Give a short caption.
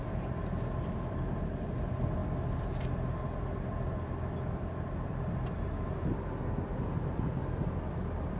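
Steady low rumble inside the cabin of a Mitsubishi Pajero Sport Dakar cruising at about 80 km/h: tyre and road noise with its diesel engine turning about 1,500 rpm in seventh gear.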